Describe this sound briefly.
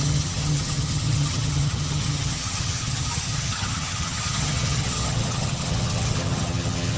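Engine of the vehicle being ridden in, heard from on board and running with a steady low drone.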